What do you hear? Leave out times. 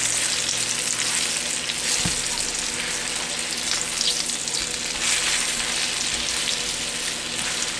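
Flour-dredged veal shanks searing in hot oil in a stainless steel pan.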